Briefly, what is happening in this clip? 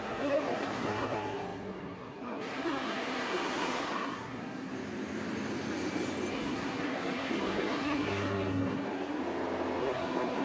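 Road traffic passing.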